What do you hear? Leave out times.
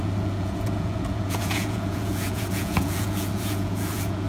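A steady low hum throughout.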